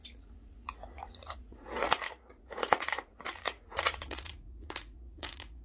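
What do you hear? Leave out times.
Close-miked chewing of raw basmati rice grains mixed with honey: an irregular run of sharp, dry crunches as the hard grains are bitten and ground between the teeth.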